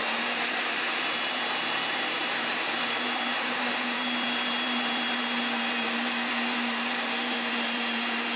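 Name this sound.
pipe threader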